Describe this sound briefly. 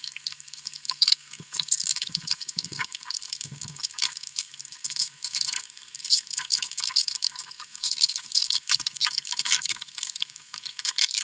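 Plastic front bezel of an iBook G3 clamshell display being pried off by hand with plastic tools: irregular clicking and crackling of the plastic flexing and its clips giving way.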